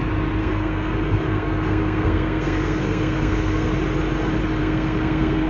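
A steady machine hum, like a fan running, with one constant low drone held through.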